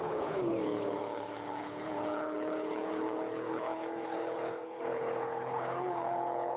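High-revving sports car engine passing close at speed. It comes in abruptly, drops in pitch as the car goes by, then holds a steady high note as it pulls away into the bends, with a brief dip past halfway.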